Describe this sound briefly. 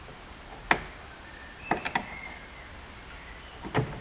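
Clicks and knocks from a screwdriver working the clip and ball-joint end of a door gas strut in a tractor cab. There are several short sharp clicks in small clusters.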